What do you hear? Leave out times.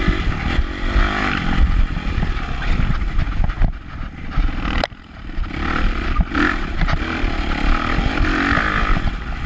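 Dirt bike engine ridden hard on a rough trail, revving up and down continuously as the throttle is worked, with the bike clattering over the ground.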